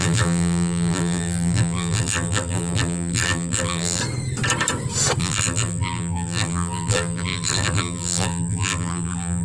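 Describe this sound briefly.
Scattered metal clicks and clinks of a wrench working a nut on a truck's tie rod end, over a steady low hum.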